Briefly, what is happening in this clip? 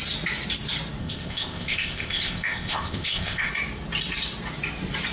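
Batter-coated chicken pieces frying in oil heated to 350°F, the oil sizzling and crackling.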